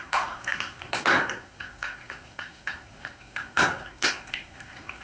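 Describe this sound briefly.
A dog crunching and chewing a green dental chew stick: sharp, irregular crunches with short quiet gaps, a few much louder bites among softer ones.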